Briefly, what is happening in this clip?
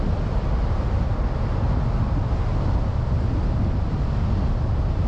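Steady low road and wind rumble of a car driving, heard from the car itself.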